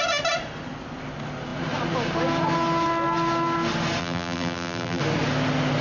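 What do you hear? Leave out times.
A lorry's loud horn sounding repeatedly to warn of its approach round a blind hairpin bend.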